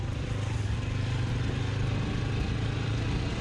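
Motorcycle engine running steadily under way, a low even hum with road and wind noise over it.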